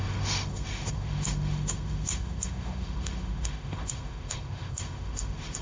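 A baby's small hands clapping: a string of about ten soft claps, two to three a second, starting about one and a half seconds in.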